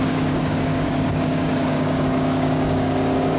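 Towboat engine running at a steady speed, a constant even drone that holds one pitch, after a split-second dropout at the very start.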